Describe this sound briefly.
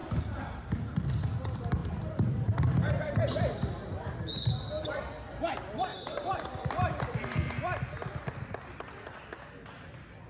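A basketball bouncing on a hardwood gym floor during play, with voices calling out and echoing in the hall.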